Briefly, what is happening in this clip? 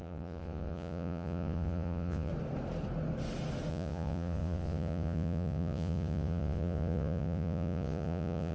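Volvo B9TL double-decker bus's six-cylinder diesel engine running under way, heard from the upper deck, its note rising and falling several times as the bus accelerates and eases off, with light clicks over the top.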